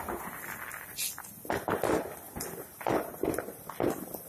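Diwali fireworks: a spark-throwing handheld firework hissing, with about five sharp cracks and pops, irregularly spaced, most of them in the second half.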